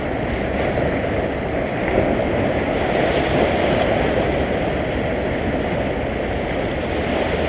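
Sea swell washing and foaming over shoreline rocks: a steady rush of surf.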